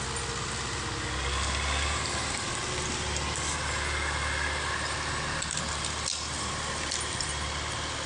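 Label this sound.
skidder engine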